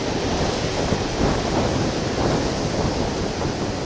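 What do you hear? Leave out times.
Wind buffeting a small camera microphone over waves washing against a rocky shore.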